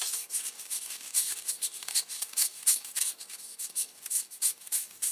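2021 Topps Gypsy Queen baseball cards being leafed through one by one in the hands, a quick irregular run of papery flicks and slides of card on card.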